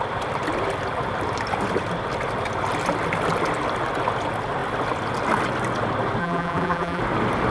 Irrigation waterway, Traffic Sound, Very hot weather
Zoom H2n MS+ XY
Fuli Township, Hualien County, Taiwan, 7 September 2014, 15:13